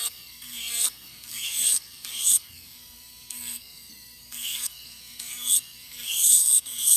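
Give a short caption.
Electric nail file with a sanding band finish-filing an acrylic nail, played back in fast forward.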